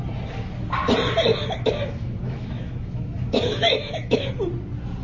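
A woman with cystic fibrosis coughing in two fits, each a quick string of coughs, the first about a second in and the second about three and a half seconds in.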